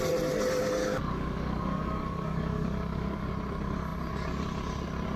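Motor scooter running at cruising speed on a wet road: a steady engine hum with tyre and air noise. About a second and a half in the sound changes abruptly, the hiss dropping away and leaving a lower, steady drone.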